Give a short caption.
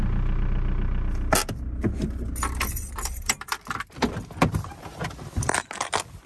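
Volkswagen New Beetle's engine running steadily.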